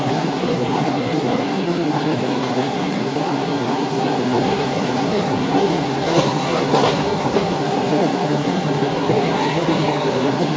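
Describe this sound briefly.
Inside a JR Hokkaido KiHa 40 diesel railcar under way: a steady diesel drone and the running noise of wheels on rails.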